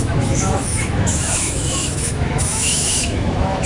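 Outdoor ambience: a steady low rumble with three stretches of high hissing, each under about a second long, and faint distant voices.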